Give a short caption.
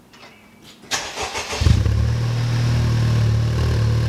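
Honda Civic Type R FK8's turbocharged 2.0-litre four-cylinder cold-starting through a Kakimoto Racing Regu.06&R exhaust.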